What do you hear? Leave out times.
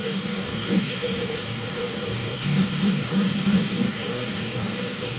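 Up Mini 3D printer running a print: the stepper motors whir in short, shifting low pitches over a steady hum and a constant hiss.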